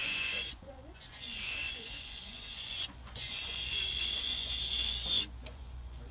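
Electric nail drill (e-file) running with a high-pitched whine as its bit files an acrylic nail, the whine dropping away briefly about a second in, at about three seconds, and near the end as the bit comes off the nail.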